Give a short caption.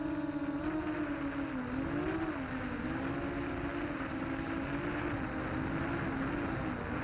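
ZMR-250 racing quadcopter's electric motors and propellers whining in flight, recorded on the quad itself, over a steady rush of air.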